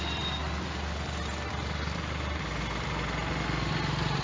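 Steady outdoor background noise picked up by a phone's built-in microphone, with a low rumble that swells slightly near the end.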